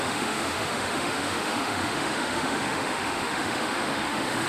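Turbulent white water pouring fast from the sluice gates of a canal bifurcation into the channel below, a steady, even rushing noise.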